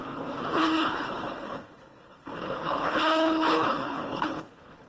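Stepper motor on a SteppIR controller's test jig running with a steady whine as the director channel is stepped in test mode. It stops about two seconds in, starts again half a second later, and stops near the end with a click. It sounds good and strong, a sign that the replaced stepper-motor driver chip works.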